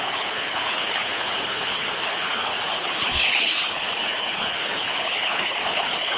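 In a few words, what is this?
water slide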